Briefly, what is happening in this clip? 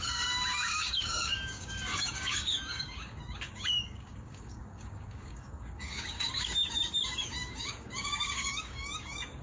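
Many birds chirping at once.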